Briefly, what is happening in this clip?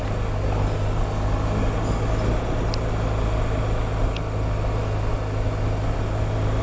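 BMW motorcycle's engine running at a steady cruise, with wind and road noise on the bike-mounted microphone; an even, low hum that holds level.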